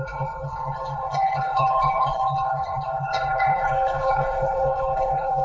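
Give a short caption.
Wind chimes ringing: many overlapping struck metal tones that sustain and blend. Beneath them a low tone pulses steadily: an isochronic tone for meditation.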